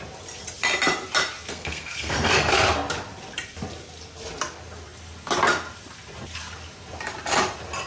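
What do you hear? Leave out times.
Dishes and steel kitchenware clinking and clattering as they are washed and set one by one into a stainless-steel wire dish rack.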